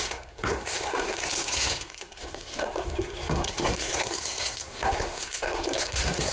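Packaging rustling and crinkling as a hand rummages through a cardboard box of grocery items, with a few light knocks about a half, three and a half and five seconds in.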